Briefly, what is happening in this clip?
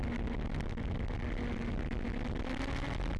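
Onboard sound of a motorcycle at track speed: the engine note falls and rises several times through the corners under heavy wind noise on the microphone.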